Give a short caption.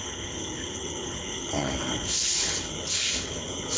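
Steady high-pitched insect chirring throughout.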